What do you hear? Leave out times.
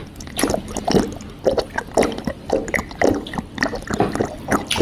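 Close-up wet mouth sounds of chewing roast chicken.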